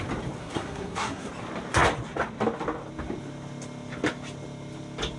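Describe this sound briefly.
Boat engine running steadily, with a few sharp knocks and clatters on board.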